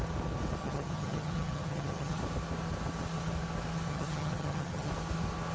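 A fishing boat's outboard motor running steadily at speed, a constant hum under the rush of wind and wake water.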